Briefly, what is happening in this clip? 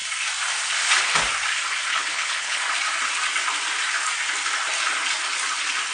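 Water running steadily from a pipe into a large stainless-steel dough-mixer bowl, a constant splashing hiss.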